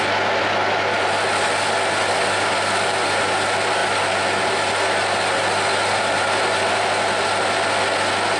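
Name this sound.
metal lathe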